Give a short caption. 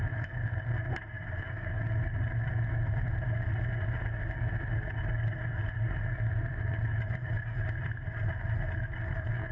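Open off-road buggy running fast down a dirt road, heard from a camera mounted on its body: a steady engine drone with low rumble from the tyres on gravel and some wind. The revs stay fairly even.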